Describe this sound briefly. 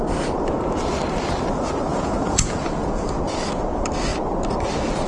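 Metal clicks and light rattles from handling a semi-automatic shotgun taken apart, its forend off and magazine tube and gas piston bare, while its split O-ring is being dealt with.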